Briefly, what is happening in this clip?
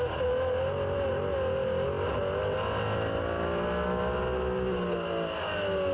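Super sprint car's racing engine at full race pace, heard from on board.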